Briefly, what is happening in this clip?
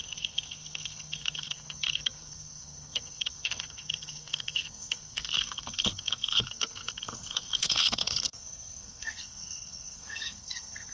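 Outdoor morning ambience.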